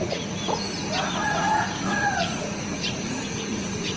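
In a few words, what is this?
rooster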